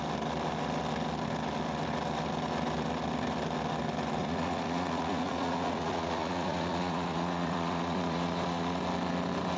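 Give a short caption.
Two small internal-combustion engines of a hybrid drone's power unit running on a test stand.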